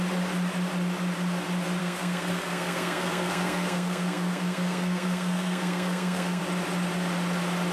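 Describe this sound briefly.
TGV Atlantique electric power cars standing idle at a station platform, their on-board equipment giving a loud, steady low drone with a slight fluttering pulse and fainter higher steady tones above it.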